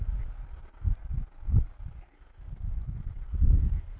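Wind buffeting the microphone: low rumbling gusts that rise and fall unevenly, strongest near the end.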